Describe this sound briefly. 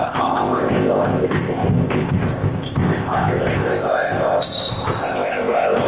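Basketball being dribbled on a hardwood gym floor, sharp repeated bounces echoing in a large hall, over voices of players and spectators.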